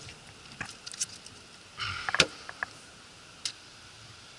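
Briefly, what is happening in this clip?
Hard plastic cooler being handled and its lid opened.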